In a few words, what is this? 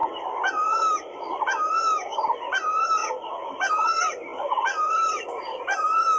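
bird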